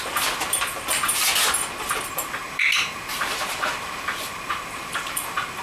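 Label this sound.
dog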